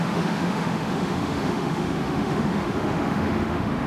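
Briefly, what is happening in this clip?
Ceccato Aquarama Stargate S7 rollover car wash in its brush-wash stage.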